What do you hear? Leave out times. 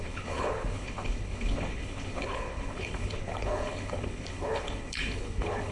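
Close-miked chewing and wet mouth sounds of a person eating butter chicken with naan by hand, with irregular smacks and a few sharper clicks. A steady low hum runs underneath.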